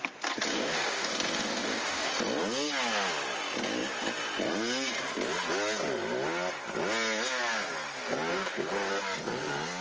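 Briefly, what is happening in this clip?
Husqvarna enduro dirt bike engine revved in repeated short blips.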